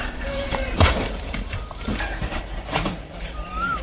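A single sharp, loud impact about a second in, a hard blow or strike.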